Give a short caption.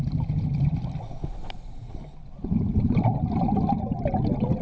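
Scuba diver breathing through a regulator, heard underwater through the camera housing: a short hiss on each inhale.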